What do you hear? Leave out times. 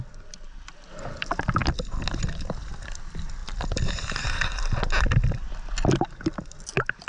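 Water sloshing and gurgling, with many sharp knocks and clicks throughout and a heavy low rumble.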